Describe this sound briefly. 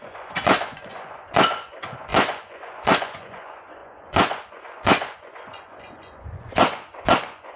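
Semi-automatic pistol fired in a practical shooting course run.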